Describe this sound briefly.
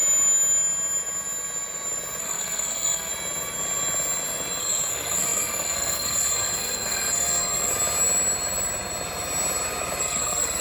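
Aérospatiale Gazelle helicopter's Turbomeca Astazou turbine whining on the ground during start-up, its high-pitched whine rising slowly and steadily in pitch as the engine spools up.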